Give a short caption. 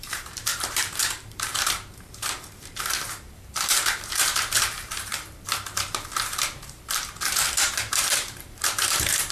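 YJ GuanLong V3 3x3 speed cube being turned fast during a solve: rapid clicking and clacking of its plastic layers, in quick flurries broken by a few short pauses.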